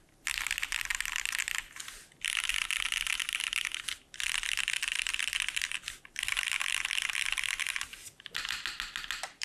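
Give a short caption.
Tofu60 mechanical keyboard with Cherry MX Black linear switches and GMK keycaps being typed on: four runs of very fast, dense typing.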